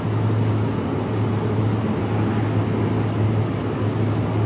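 Steady low hum of supermarket refrigerated display cases, with an even background noise of the store.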